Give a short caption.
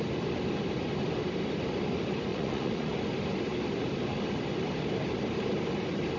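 Steady noise of an airliner's jet engines and rushing air, heard inside the cabin during the climb after takeoff.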